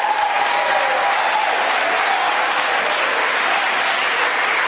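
A crowd applauding, steady dense clapping of many hands.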